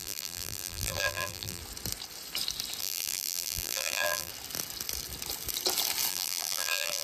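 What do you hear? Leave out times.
Onions and mushrooms sizzling in a hot steel wok over a wood fire, with quick scraping strokes of a wooden spatula stirring them. Later, whole raw quails are put into the pan one after another, each with a sharp knock against the steel and a fresh sizzle.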